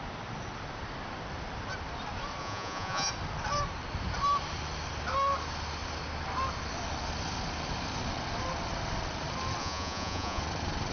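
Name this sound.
mini bike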